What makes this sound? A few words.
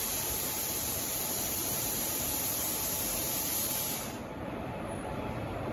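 air brake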